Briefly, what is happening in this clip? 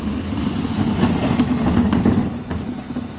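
Mercedes-Benz Econic bin lorry with a Terberg Olympus body running, with repeated knocks and clunks from its bin lift and body as recycling bins are handled.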